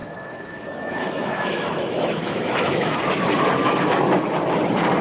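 Kawasaki T-4 jet trainer flying past with smoke on, its twin turbofans swelling to a loud rushing roar about two and a half to three and a half seconds in. A thin whine drops in pitch as it goes by.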